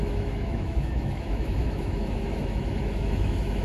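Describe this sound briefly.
Scania K230UB Omnilink single-decker bus heard from inside the saloon while driving: its five-cylinder diesel engine runs with a steady low rumble alongside the whine of its ZF Ecomat automatic gearbox.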